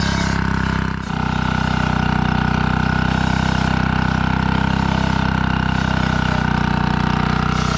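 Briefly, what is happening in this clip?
Holder two-stroke diesel tractor engine running steadily at a constant speed.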